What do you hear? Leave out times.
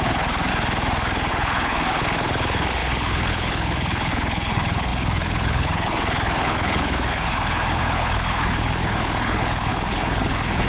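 Bell Boeing MV-22 Osprey tiltrotor hovering in helicopter mode with its nacelles tilted upright: a loud, steady drone of its proprotors and turboshaft engines.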